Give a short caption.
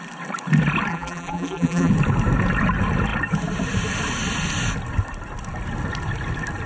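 Scuba diver breathing through a regulator.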